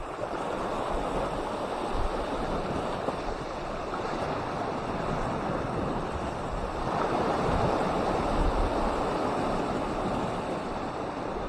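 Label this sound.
ocean waves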